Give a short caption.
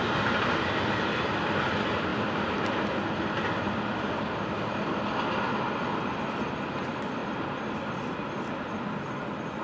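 An intermodal freight train's cars rolling past on the track, a steady rumble and rattle of wheels on rail that slowly fades as the train draws away.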